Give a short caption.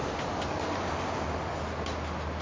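Tennis ball struck by rackets during a rally on a clay court: a few sharp pops.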